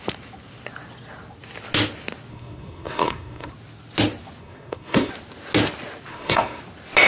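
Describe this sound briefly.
Brass knuckles striking a bar of soap on a tile floor.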